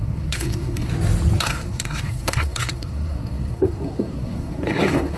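A metal spoon clinking and scraping against a metal pot several times in quick, sharp knocks, with one louder knock about three and a half seconds in.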